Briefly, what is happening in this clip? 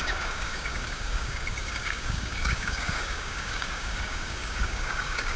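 Low rumble of wind and water on the microphone at the sea surface.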